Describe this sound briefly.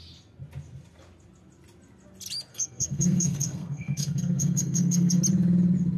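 Velvet-fronted nuthatch calling.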